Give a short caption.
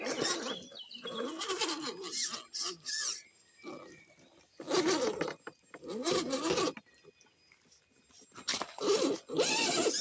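Electric RC rock crawler's motor and geared drivetrain whining in short bursts as the throttle is blipped and released, with the tyres scrabbling and rattling over rock. The whine wavers in pitch as the truck crawls up and over a boulder.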